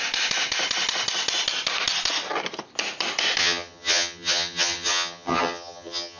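Steel hammer striking a punch to drive old bolts out of an iron strap on a wooden board: a quick run of sharp metallic taps, about six or seven a second, for about two seconds. The taps then go on slower and more spaced, and grow weaker near the end.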